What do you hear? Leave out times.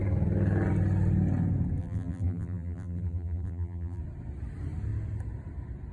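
Steady road and engine noise inside a moving car's cabin.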